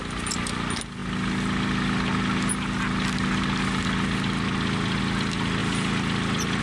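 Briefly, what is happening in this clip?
Outdoor field ambience.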